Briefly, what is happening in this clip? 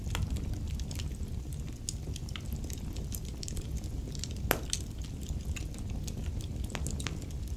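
Wood logs burning in a brick fireplace: irregular crackles and sharp pops over a low, steady rumble of the flames, with a few louder pops scattered through.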